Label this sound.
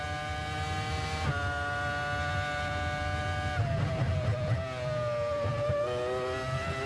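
race car engine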